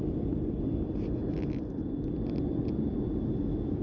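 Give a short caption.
Steady cabin noise of a Boeing 737-800 in cruise: a loud, even low rumble of airflow and its CFM56-7B turbofan engines, with a faint high whine.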